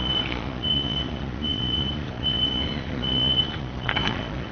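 A high-pitched beep repeating evenly, about one short beep every 0.8 seconds, five of them in all, stopping about three and a half seconds in.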